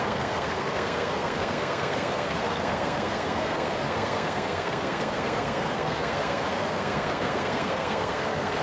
種瓜坑, 成功里, 埔里鎮 - Rivers and stone
Brook, In the river, stream
Zoom H2n MS+XY